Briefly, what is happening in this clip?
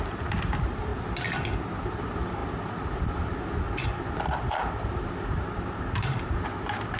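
Ice cubes dropped into a drinking glass.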